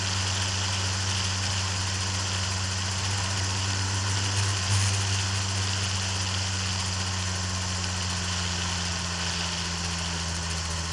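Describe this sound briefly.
Motorcycle engine running at a steady pitch while riding at speed on track, heard from an onboard camera with constant wind and road rush over the engine note.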